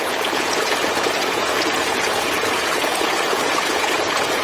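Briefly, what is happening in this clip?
Running water, a steady, even rush and trickle that does not change.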